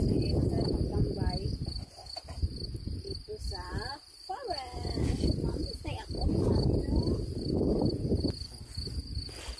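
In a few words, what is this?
wind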